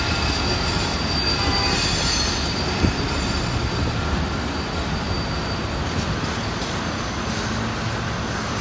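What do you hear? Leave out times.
Freight train of tank cars rolling past with a steady low rumble, the wheels squealing in thin, steady high tones.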